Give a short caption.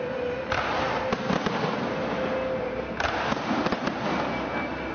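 Aerial fireworks display: shells bursting overhead one after another, with repeated sharp bangs and dense crackling in between.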